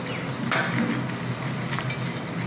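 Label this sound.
footsteps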